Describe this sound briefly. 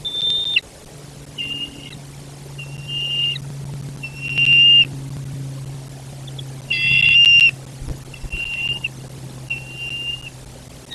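Bald eagle calling.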